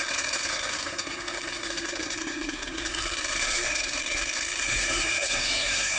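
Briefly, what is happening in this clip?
Yamaha Banshee quad's two-stroke twin engine revving up and down again and again while riding over dirt, with wind noise on the helmet microphone.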